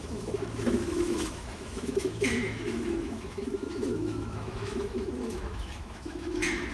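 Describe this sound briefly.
Racing pigeons cooing, low coos following one another with hardly a break.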